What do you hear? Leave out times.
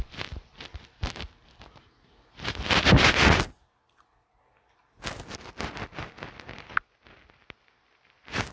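Irregular bursts of rustling, crackling noise.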